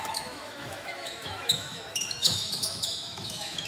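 A basketball bouncing on a hardwood gym floor during play, with short high sneaker squeaks and shouting voices of players and spectators, all echoing in the large hall.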